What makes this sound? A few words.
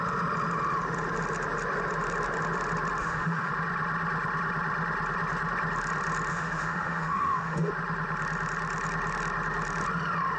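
car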